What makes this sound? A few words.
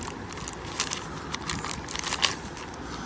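plastic bag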